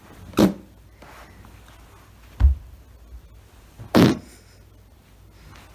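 Whoopee cushion inside a plush skunk toy letting out two fart noises as it is sat on: a short one about half a second in and a longer, buzzier one about four seconds in. A softer low thump comes between them.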